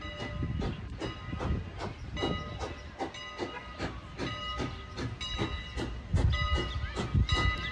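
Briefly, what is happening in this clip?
A bell ringing over and over, each strike leaving a lingering ring, signalling the approaching train.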